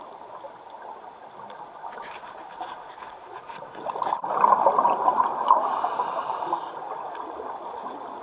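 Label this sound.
scuba bubbles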